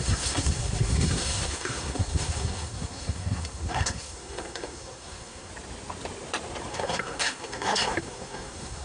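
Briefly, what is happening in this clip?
A dog lapping water from a bowl, heard as scattered short wet clicks and splashes.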